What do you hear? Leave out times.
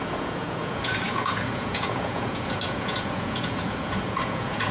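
A long metal spoon clinking against a glass tumbler while stirring a drink: light, irregular clinks.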